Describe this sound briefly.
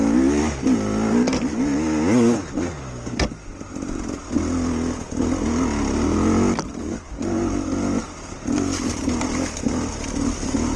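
KTM 300 two-stroke enduro motorcycle engine working hard off-road, its revs rising and falling constantly. The throttle is cut briefly many times, giving short dips between bursts of revving.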